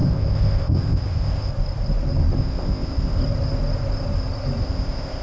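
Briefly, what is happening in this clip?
Insects chirring steadily with a constant high-pitched buzz, over a low wind rumble on the microphone.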